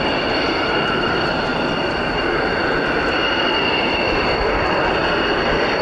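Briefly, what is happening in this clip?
Hawker Hunter T7's single Rolls-Royce Avon turbojet at take-off power, a steady roar with a high whine on top, as the jet lifts off the runway and climbs away.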